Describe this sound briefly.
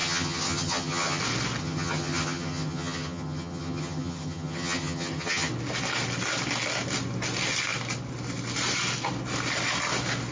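Plastic wrapping crinkling and tearing as it is peeled off a packaged formicarium, with irregular clicks and light knocks from the plastic box being handled.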